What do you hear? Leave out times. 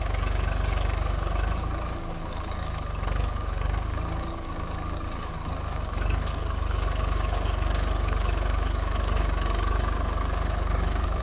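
Swaraj 744 FE tractor's three-cylinder diesel engine running steadily under load while pulling a nine-tine cultivator through the soil.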